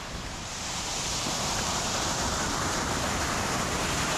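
Sea surf breaking and washing up a sandy beach: a steady rush that swells louder over the first couple of seconds and then holds.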